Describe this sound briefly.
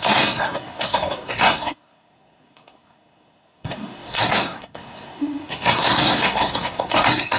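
Typing on a computer keyboard.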